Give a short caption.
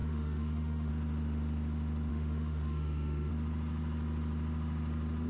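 John Deere 7200R tractor's diesel engine running steadily under load while pulling a seven-furrow Kverneland plough.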